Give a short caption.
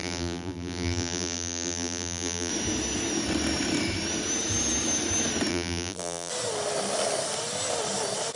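Corded electric Sun Joe tiller running, its motor whining with a wavering pitch as the tines churn dry soil.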